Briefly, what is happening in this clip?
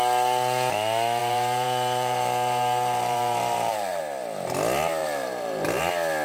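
Two-stroke Stihl chainsaw cutting through a palm log at high revs.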